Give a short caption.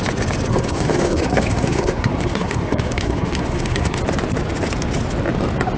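Plastic parts of a Sanyo SC-X12J vacuum cleaner being handled: the dust case and attachments give scattered clicks and knocks.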